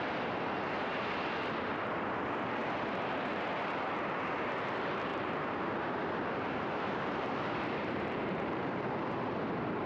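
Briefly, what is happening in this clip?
Harrier GR7 jump jet hovering.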